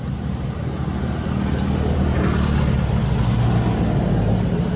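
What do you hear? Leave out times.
Motor vehicle engine humming nearby.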